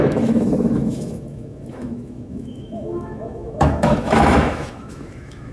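Clatter of metal parts being handled on a workshop bench: a sharp knock at the start, then two short rattling clinks about four seconds in.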